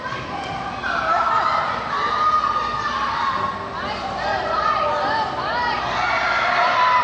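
Many children's voices chattering and shouting at once, echoing in a large hall.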